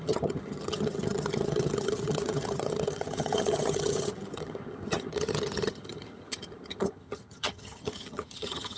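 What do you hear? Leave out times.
Hand work on small parts of a model car: scraping and rubbing with scattered sharp clicks and taps, over a faint steady hum.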